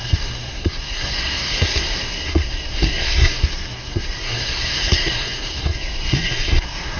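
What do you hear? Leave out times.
Small waves washing up on a sandy shore.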